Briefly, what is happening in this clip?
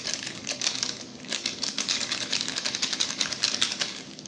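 Curry powder being shaken from a plastic sachet over a pot.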